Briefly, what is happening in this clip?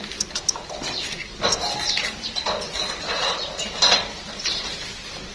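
Plum-headed parakeet moving about its wire cage: scattered clicks and scrapes of beak and feet on the wires and feeder cup.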